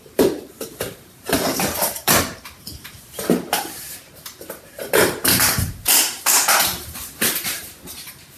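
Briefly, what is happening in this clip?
Fingerboard clacking and rolling on cardboard ramps and table felt: an uneven string of light plastic taps and clacks from the board and its wheels landing.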